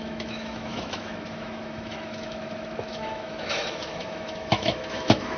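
Hydraulic marine baler running: the pump motor gives a steady hum while the press works. Near the end come three sharp knocks, two close together and a third just after.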